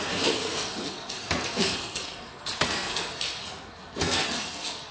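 Boxing gloves striking a hanging heavy bag with repeated jabs, each landing as a sharp thud, several times about a second or so apart.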